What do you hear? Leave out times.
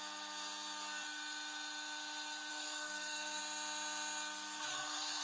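3040 CNC router milling aluminium with an end mill: a steady spindle whine over a cutting hiss.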